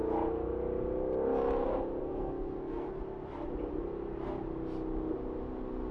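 Ford Mustang GT's 5.0 Coyote V8 with a Corsa Xtreme cat-back exhaust, heard from inside the cabin while driving: a loud, steady drone that rises slightly in pitch over the first couple of seconds, then holds.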